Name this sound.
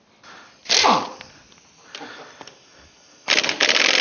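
impact wrench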